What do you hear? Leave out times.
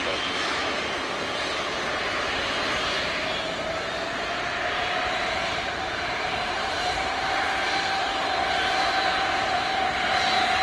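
Twin-turboprop engines of a Saab 340 cargo plane running steadily on approach and landing.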